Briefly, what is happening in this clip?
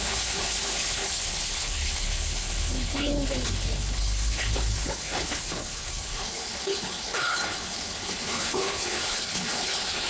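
Onion and tomato masala sizzling as it fries in a kadai over a wood fire, stirred with a metal ladle that scrapes and clicks against the pan now and then.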